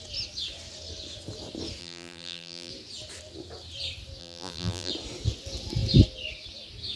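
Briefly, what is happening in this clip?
Small birds chirping steadily in the trees.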